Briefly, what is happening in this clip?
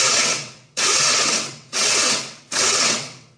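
Oster Core 16-speed blender with a glass jar pulse-chopping ice cubes.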